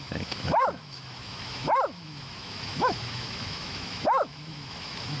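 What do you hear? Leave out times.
A dog barking.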